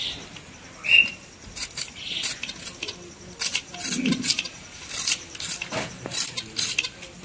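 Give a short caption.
Irregular crisp strokes of a blade cutting and peeling by hand, as chicken meat and vegetables are cut up.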